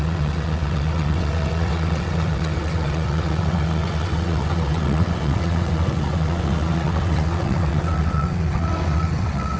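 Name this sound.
heavy machinery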